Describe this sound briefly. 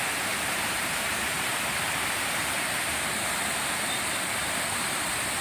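Steady rush of flowing water, an even hiss with no breaks.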